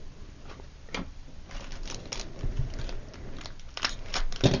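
Foil wrapper of a 2024 Topps Series 1 baseball card pack crinkling and tearing in gloved hands, with the cards being handled. Faint scattered crackles that grow busier and louder in the second half.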